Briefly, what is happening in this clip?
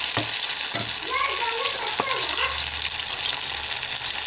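Batter-coated poornam balls deep-frying in hot oil.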